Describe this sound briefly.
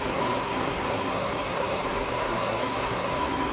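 Refrigerant recovery machine running steadily, pumping refrigerant into the recovery tank as the system is pulled down to about zero pressure.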